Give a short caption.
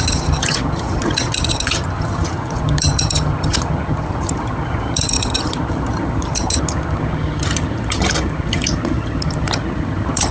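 Thick glossy slime squeezed and kneaded by hand, giving scattered sharp sticky clicks and pops.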